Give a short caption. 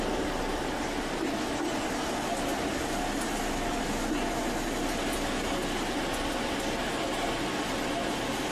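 Osaka Monorail train running on its elevated concrete guideway, heard from inside the car.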